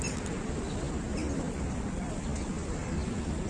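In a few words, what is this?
street ambience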